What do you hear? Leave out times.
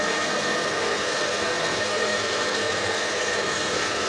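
Metal lathe running with its four-jaw chuck spinning while a steel bar is turned with a carbide insert tool. The machine makes a steady mechanical drone with a constant high whine over it.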